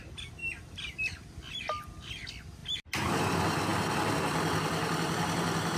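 Small birds chirping for the first half. Then, after an abrupt cut, an electric blender runs with a steady motor hum, grinding the cooked onion, tomato and cashew masala into a paste.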